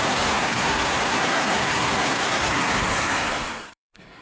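Heavy rain pouring down, a loud steady hiss that fades out about three and a half seconds in, giving way to a much quieter background.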